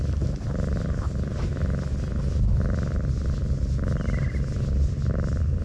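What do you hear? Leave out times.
Brown tabby cat purring steadily as it is stroked, a continuous low rumble.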